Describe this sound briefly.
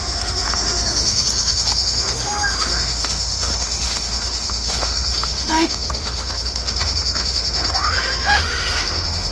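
A steady, shrill chorus of cicadas throughout.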